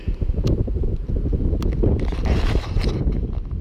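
Wind buffeting a small camera microphone: a loud, uneven low rumble, with a few sharp knocks or clicks along the way.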